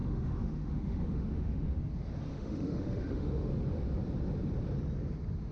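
Loud, steady rushing of churning water around a river-rapids raft, with a low rumble on the microphone and a brighter hiss from about two seconds in until near the end.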